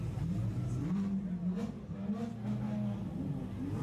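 Lamborghini Murciélago V12 engine creeping along at low revs, its note rising and falling with light throttle.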